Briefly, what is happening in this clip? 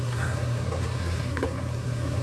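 Steady low mechanical hum, like a shop fan or motor.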